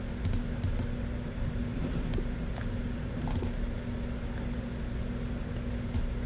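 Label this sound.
computer mouse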